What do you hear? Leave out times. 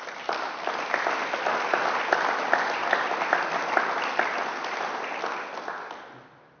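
Audience applauding.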